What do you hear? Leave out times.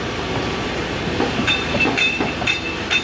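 CAT 305.5E mini excavator's diesel engine running steadily while it digs in a creek bed.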